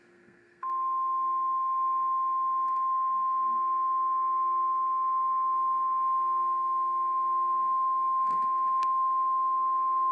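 NOAA Weather Radio's 1050 Hz warning alarm tone: a single steady, loud tone that starts about half a second in, holds for about ten seconds, and cuts off sharply near the end. It is the alert signal for a flash flood warning.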